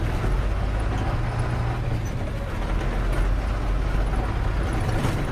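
Tata 3118 12-wheeler truck's diesel engine running steadily under way, with road noise, heard from inside the cab.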